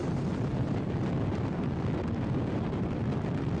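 Steady, loud rush of wind buffeting the microphone, held outside a passenger train of LHB coaches running at speed, mixed with the train's rolling noise on the track.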